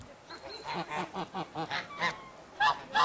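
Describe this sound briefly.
Domestic geese honking.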